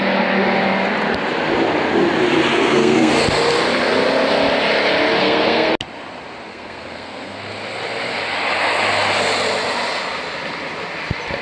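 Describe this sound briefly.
Supercars, among them a Ferrari 458 and an Audi R8, accelerating hard past one after another in several short cuts.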